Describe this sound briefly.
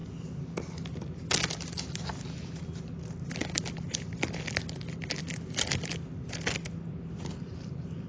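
Rustling and scraping as a Bernese mountain dog squirms and rolls on a wooden floor close to the microphone, its fur and paws brushing and scratching.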